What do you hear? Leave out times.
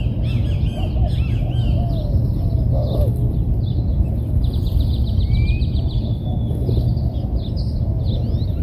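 A flock of birds chirping and calling.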